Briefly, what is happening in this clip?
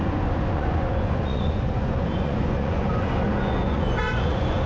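Yamaha R15's single-cylinder engine running in slow city traffic over steady road noise.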